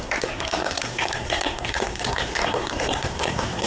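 A run of irregular sharp clicks and crackles, several a second, busiest in the middle.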